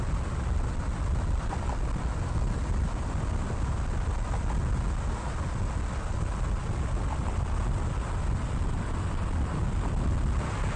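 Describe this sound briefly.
Steady wind buffeting the microphone over the low rumble of a car driving at road speed.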